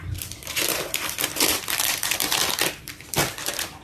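Clear plastic wrapping around stacks of football stickers crinkling and rustling as it is handled, in irregular bursts with a brief lull after about three seconds.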